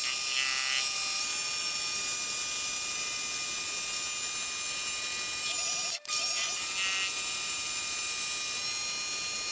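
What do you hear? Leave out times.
Chinese mini lathe running steadily while turning an aluminium workpiece, its motor and gear train giving a constant high whine.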